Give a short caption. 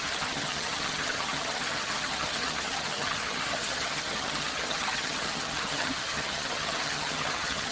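Small mountain waterfall cascading down a rock face into a shallow pool: a steady, even rush of falling and splashing water.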